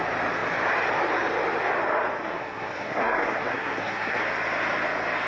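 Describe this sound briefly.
Pressure washer running steadily, its motor hum under the hiss of the water jet hitting a tractor's engine and bodywork.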